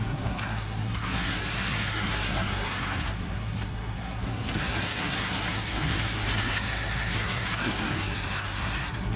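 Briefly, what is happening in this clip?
Green Climber LV600 remote-controlled slope mower's Kohler engine running steadily under load while its flail mulching head shreds a pile of pruned olive branches.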